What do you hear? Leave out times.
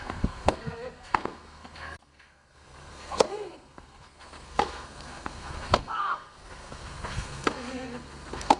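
Tennis rackets striking a tennis ball in a doubles rally.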